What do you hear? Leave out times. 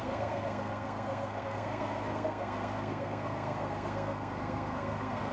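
Coot ATV engine running steadily as the machine crawls along at low speed, a constant drone with no breaks or changes in level.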